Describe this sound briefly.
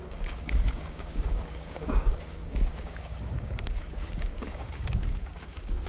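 Wind buffeting the microphone in an uneven low rumble, with scattered light ticks and taps over a faint hiss of moving water.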